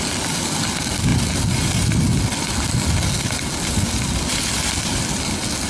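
Steak sizzling and spitting in a small frying pan, lots of small crackles over a steady hiss, with the Coleman FyrePower gas canister stove's burner running underneath as a low rumble.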